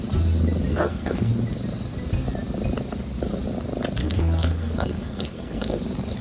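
A cat purring close by, a faint low rumble that swells and fades in stretches of about a second.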